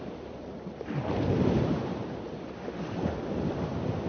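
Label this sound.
surf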